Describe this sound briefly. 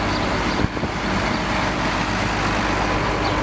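The six-cylinder multi-fuel engine of a 1968 Kaiser M35 army truck running steadily.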